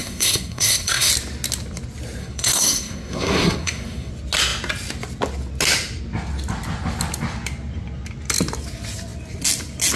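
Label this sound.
ratchet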